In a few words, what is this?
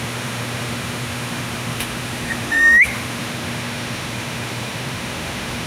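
whistle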